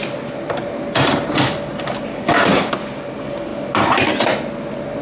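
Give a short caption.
Capsule coffee machine being operated: several sharp clicks and clacks as the capsule and cup are set and the button pressed.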